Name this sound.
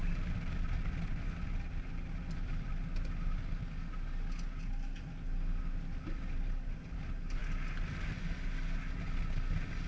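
boat engine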